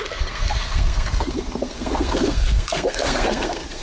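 Water sloshing and lapping around a small fishing boat, over the low rumble of wind on the microphone. About three seconds in there is a louder splash near the boat as a musky swirls after a topwater frog lure.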